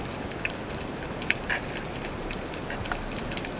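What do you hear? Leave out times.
Underwater ambience over a rocky seabed, heard through an action camera's waterproof housing.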